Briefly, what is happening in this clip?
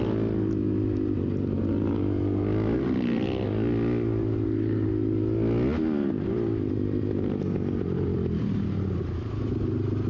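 Sport quad's single-cylinder four-stroke engine running hard on a trail, its revs rising and falling over and over with the throttle and gear changes.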